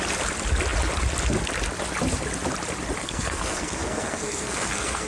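Wind rumbling on the microphone over the wash of lake water lapping at the shore, with faint voices from the people on the boat a little past three and a half seconds in.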